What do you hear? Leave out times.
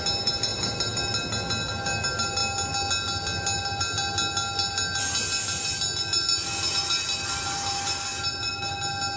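EMD SW9 switcher locomotive's V12 diesel engine running as the locomotive rolls past close by, with a steady high whine over the engine noise.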